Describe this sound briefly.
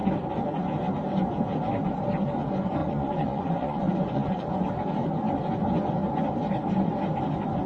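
Steady rain falling on a wooden deck: an even rush of drops with fine scattered ticks, unchanging throughout.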